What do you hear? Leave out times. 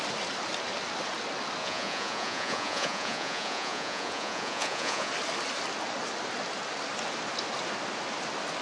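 Steady rushing of a fast-flowing river riffle.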